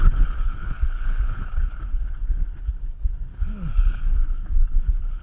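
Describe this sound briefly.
Skis sliding and scraping over snow, with wind rushing over the helmet camera's microphone.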